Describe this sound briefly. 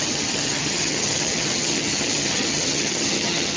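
Mountain stream rushing over rocks.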